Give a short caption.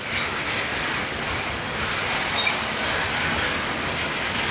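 Norfolk Southern coal hopper cars rolling past: a steady noise of steel wheels on rail, with brief high-pitched wheel squeals here and there and a few sharp knocks.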